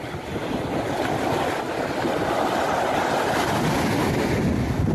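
Mediterranean sea waves washing onto the shore, the rush of surf building gradually louder.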